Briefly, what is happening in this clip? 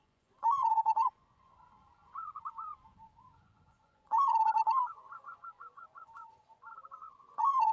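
Zebra dove (perkutut) singing loudly.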